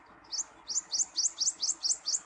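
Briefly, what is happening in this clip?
Prothonotary warbler singing: a few soft twittering notes.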